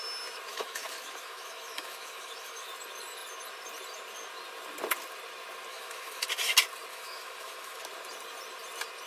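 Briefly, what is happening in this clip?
Small clicks and taps of hair clips and pins being handled while curls are pinned on a practice mannequin head, over a steady room hiss.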